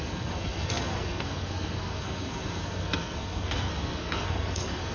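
Steady city ambience: a low hum of distant traffic with an even background rush. A few short, sharp ticks cut through it, one about a second in and four more in the last two and a half seconds.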